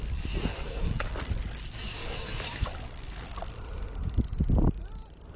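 Steady high-pitched buzzing of insects in the summer vegetation, fading about three and a half seconds in, over a low rumble, with a few short knocks and a louder pair of thumps about four and a half seconds in.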